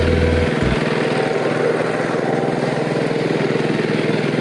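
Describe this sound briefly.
Power tiller's single-cylinder diesel engine running steadily under load as the machine is driven over a heap of harvested rice straw to thresh the paddy.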